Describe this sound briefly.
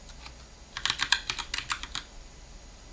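Typing on a computer keyboard.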